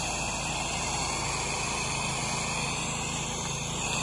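Pressure washer wand spraying a stream of water onto house siding: a steady hiss, with the washer's gas engine humming steadily underneath.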